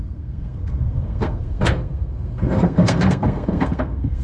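Cardboard boxes and a plastic storage tote being loaded into a pickup's bed: a string of knocks, bumps and rattles, busiest about three seconds in.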